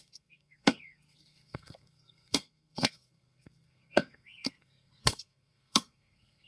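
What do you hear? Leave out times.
Heavy cleaver chopping a country chicken into pieces on a wooden tree-stump block.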